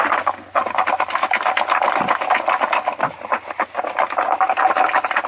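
Salad being tossed by shaking it in a covered metal scout bowl: a rapid, continuous rattle and patter of chickpeas and chopped vegetables against the bowl's sides and lid, with a brief pause about half a second in.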